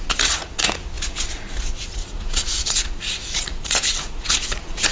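A deck of large, non-glossy oracle cards being shuffled by hand: a steady run of short papery flicks and taps, about two a second.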